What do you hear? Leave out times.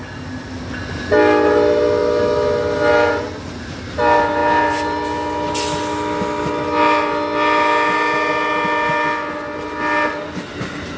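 Multi-chime air horn of an Amtrak GE Genesis P42DC diesel locomotive.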